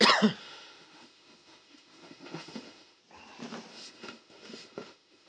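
Soft-sided suitcases being shifted and handled: scuffing and rustling, with a few sharp clicks near the end and one short loud burst about half a second in.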